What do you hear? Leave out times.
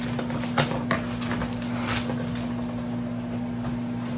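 Wooden dollhouse kit pieces being rummaged through and lifted in a cardboard box.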